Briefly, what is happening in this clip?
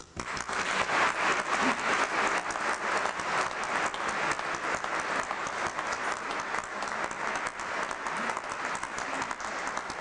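The last note of a classical guitar fades away.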